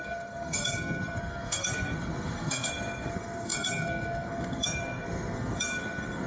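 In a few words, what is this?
crossing bell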